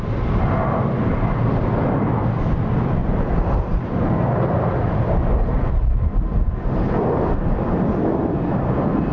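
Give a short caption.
Boeing 767-300 airliner's twin turbofan engines at takeoff thrust: a loud, steady jet roar as it rolls down the runway, lifts off and climbs away.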